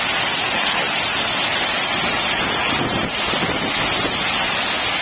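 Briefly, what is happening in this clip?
Large waterfall's steady rush of falling water, a constant even noise with no breaks.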